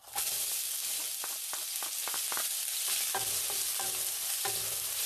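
Chopped red onion sizzling steadily in hot oil in a nonstick kadai, with a wooden spatula scraping and stirring through it in short strokes.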